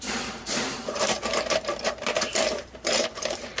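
Black metal wire grid panels and their connectors rattling and clicking as they are handled, a fast irregular run of clicks lasting about three and a half seconds.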